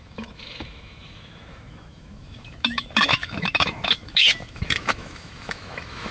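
Handling noises inside a tent: after a quiet stretch, a quick run of clicks, crinkles and scrapes about two and a half to four and a half seconds in, as gear and food are handled.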